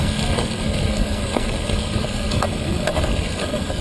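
Water rushing along the hull of a heeled sailboat under sail, with a low rumble of wind on the microphone. Two sharp clicks a little past the middle.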